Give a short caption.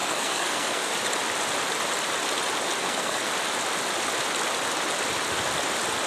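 Water of a shallow stream running steadily over rocks, a constant rushing noise.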